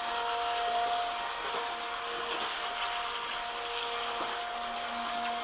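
Radio-controlled jet boat's small electric motor whining at a steady pitch as the boat runs along, over the rush of the brook's flowing water.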